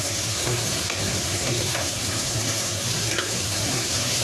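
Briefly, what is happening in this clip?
Broccoli and chicken sizzling in a non-stick frying pan as they are stir-fried, with faint scrapes and taps of the spatula against the pan over a steady low hum.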